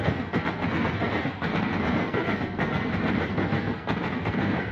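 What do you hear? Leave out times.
Vintage New York City subway train passing through the station, its wheels clacking over the rail joints in a dense run of sharp clicks.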